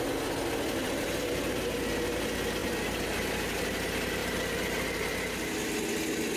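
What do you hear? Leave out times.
Gasoline engine of a portable bandsaw mill running steadily.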